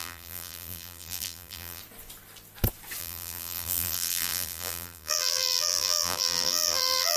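Rustling with a single sharp knock, then about five seconds in a loud, high-pitched wavering whining cry starts and goes on in repeated pulses.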